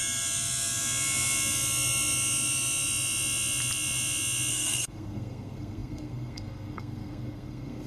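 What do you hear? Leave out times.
Ultrasonic tank running: a loud, steady buzzing hiss from the water with many steady high tones, the hiss of cavitation as bubbles form in the liquid. The sound shifts abruptly several times.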